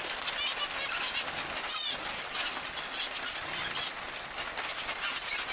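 A flock of zebra finches calling: many short, overlapping chirps and beeping calls.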